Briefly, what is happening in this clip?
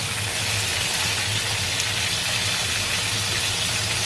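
Fish pieces shallow-frying in hot oil in a nonstick pan, a steady sizzle, while they are turned over with metal tongs.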